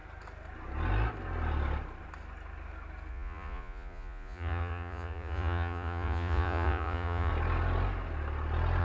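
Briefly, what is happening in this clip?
Off-road vehicle's engine revving in bursts while crawling up a rocky obstacle.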